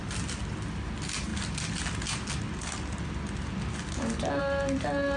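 Plastic Rubik's cubes being twisted by hand: quick irregular clicks and clacks of the layers turning. A child hums two short notes about four seconds in.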